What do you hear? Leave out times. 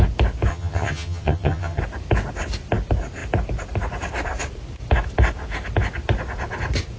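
Plastic stylus tip writing on a tablet's glass screen: a dense run of quick taps and short scratching strokes as each character is written.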